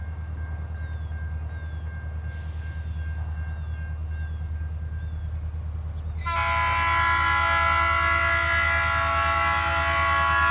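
Norfolk Southern SD40-2 diesel locomotive's multi-chime air horn sounding one long, steady blast for a grade crossing, starting about six and a half seconds in, over a low steady rumble.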